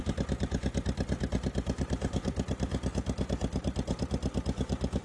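John Deere 420W tractor's two-cylinder engine running steadily, with an even pulse of about eight beats a second.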